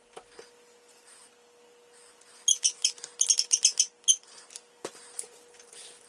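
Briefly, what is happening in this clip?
Craftsman one-handed bar clamps being tightened on a glued tool handle.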